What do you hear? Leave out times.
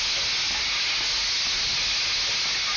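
Screw-counting packaging machine running, its vibratory bowl feeder shaking a load of screws: a steady, loud hiss-like rattle.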